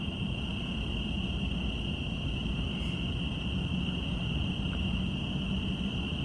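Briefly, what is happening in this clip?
Crickets trilling, a steady unbroken chorus at one high pitch, faint, with a low hum underneath.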